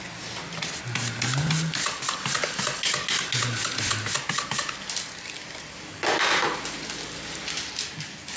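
A quick, irregular run of small sharp clicks and taps, then one short scrape or rustle about six and a half seconds in.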